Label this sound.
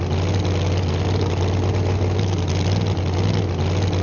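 engine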